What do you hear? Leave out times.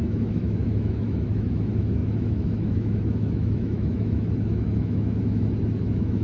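Steady low rumble of cabin noise inside a Bombardier CRJ900 climbing out after takeoff: its two rear-mounted GE CF34 turbofans and airflow over the fuselage, with a steady low hum underneath.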